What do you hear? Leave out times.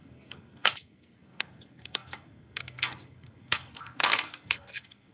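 Irregular clicking and tapping.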